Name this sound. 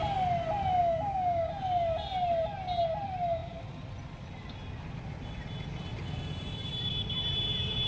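siren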